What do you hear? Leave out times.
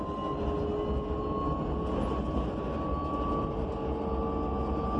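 BYD K9M battery-electric bus's two TYC-150A in-wheel hub motors whining as it drives.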